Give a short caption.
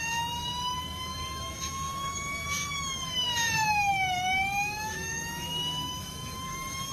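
Fire engine siren wailing.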